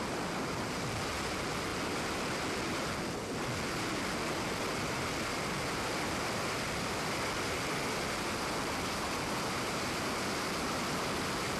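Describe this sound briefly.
Freefall wind rushing over the camera's microphone: a loud, steady hiss with no let-up.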